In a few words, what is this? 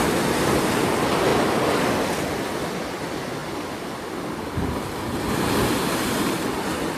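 ocean waves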